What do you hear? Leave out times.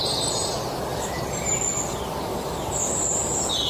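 Birds chirping, with short high calls and quick trills repeating over a steady outdoor background noise.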